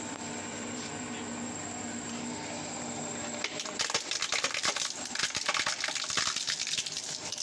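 MKS CP30 mini plastic shredder running empty with a steady hum, then, about three and a half seconds in, a plastic basin dropped onto its toothed cutting shafts starts cracking and crunching in rapid, irregular snaps as it is torn apart.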